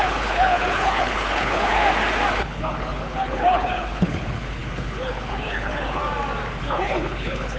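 Football match ambience: scattered shouts and calls from players on the pitch over a steady background hiss and low hum. The hiss drops abruptly about two and a half seconds in.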